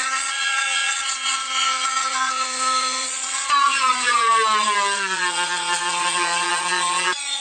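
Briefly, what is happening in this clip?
Cordless rotary tool with a small cylindrical grinding stone, grinding a kerosene stove's metal burner casing.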